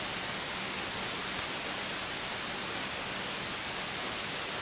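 Steady hiss of static from a CB radio receiver tuned to 27.285 MHz, with no station coming through.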